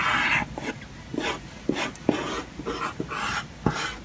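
Red colored pencil drawing on patterned paper: a faint scratching, one longer stroke at the start, then a series of short, quick strokes.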